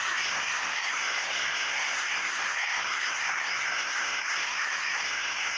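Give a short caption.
Audience applauding.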